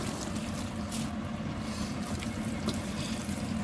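Plastic spatula tossing sauced noodles in a metal pot, with a sharp knock of the spatula against the pot just after the start and another at the end, over a steady low hum.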